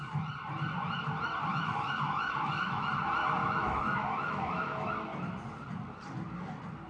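A siren wailing rapidly up and down, growing louder to a peak about three and a half seconds in and then fading away.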